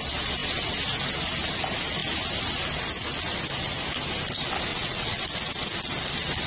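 Chopped garlic sizzling in hot oil in a frying pan: a steady hiss that starts suddenly as the garlic drops in, with scattered small pops and crackles.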